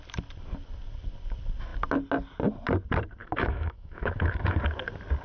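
Underwater sound inside a turtle tank picked up through a GoPro's waterproof housing: a low rumble with a run of irregular sharp knocks and taps from about one and a half seconds in.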